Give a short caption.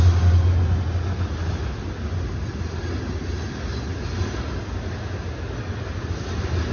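Freight train passing.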